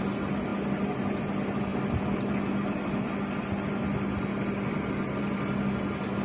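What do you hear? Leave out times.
Aquarium air pump humming steadily with a strong even drone, over a constant hiss of air and water from the air-driven filter.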